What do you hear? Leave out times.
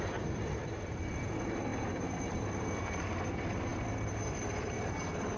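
Firefighting helicopter flying nearby: a steady, loud rotor and engine noise with no letup.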